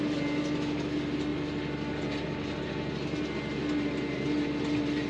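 Tractor engine running steadily, heard from inside the cab, a constant drone with one strong steady hum. It cuts out abruptly just before the end.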